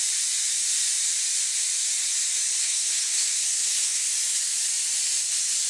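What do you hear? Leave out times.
Stovetop pressure cooker letting off its whistle.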